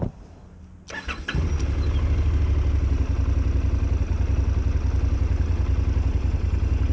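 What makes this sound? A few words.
motorcycle engine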